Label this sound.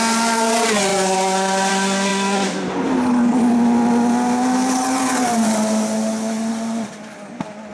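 race car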